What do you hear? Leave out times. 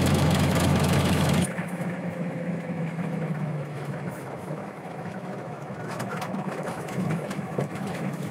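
Lada Niva 4x4's engine running with a steady low drone as it drives on a rough dirt track. The sound changes in character a few times.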